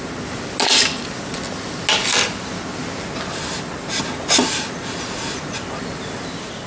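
Small plastic Funko Pop Mini Moments figure and diorama pieces clicking and tapping as they are handled and set in place: a sharp click about half a second in, a quick pair of taps a little later, and a softer pair near the middle.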